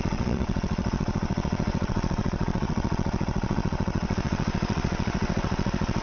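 Motorcycle engine idling steadily with an even, rapid throb, heard from on board the bike.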